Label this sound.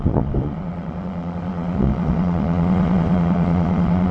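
diesel locomotive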